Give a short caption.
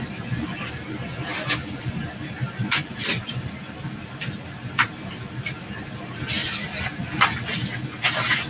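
Craft knife cutting through a laminated vinyl print on foam board: faint, irregular scratchy strokes, some longer scraping passes and a few sharp clicks.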